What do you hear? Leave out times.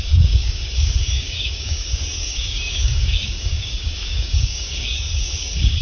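Insects calling in high-pitched, regularly repeating pulses, over a low, uneven rumble.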